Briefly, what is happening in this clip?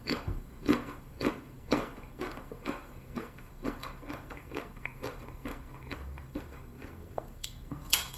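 Crunching and chewing a Carolina Reaper and scorpion pepper tortilla chip.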